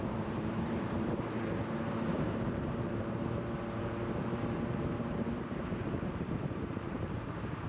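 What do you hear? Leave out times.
Car engine running as the car drives along at city speed, heard through an open side window over road and wind noise.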